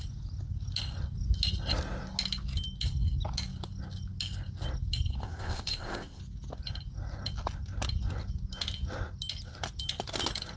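Irregular metallic clicks and clinks of a hand-operated barbed wire stretcher being worked along its notched bar, tightening a strand of old barbed wire, over a steady low rumble.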